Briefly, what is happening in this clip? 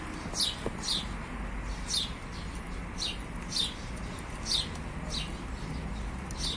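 A small bird chirping in the background.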